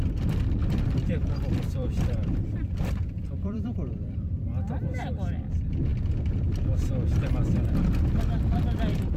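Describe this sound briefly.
A car driving along a gravel dirt road, a steady low rumble of engine and tyres on loose gravel heard from inside the cabin.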